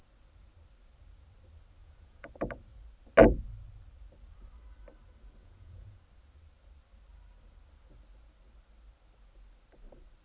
Contact microphones on "moaning" tree
Anykščių rajono savivaldybė, Utenos apskritis, Lietuva, 1 November, 14:50